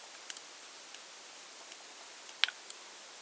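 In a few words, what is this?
phone keypad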